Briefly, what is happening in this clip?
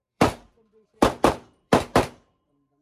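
Handgun shots: six in all.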